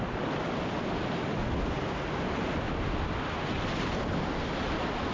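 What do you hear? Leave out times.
Whitewater rapids rushing steadily around a kayak, with water and wind buffeting the camera's microphone.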